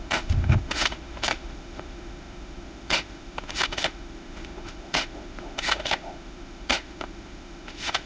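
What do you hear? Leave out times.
Airsoft gun firing single shots: about a dozen sharp cracks, some alone and some in quick pairs, spaced irregularly.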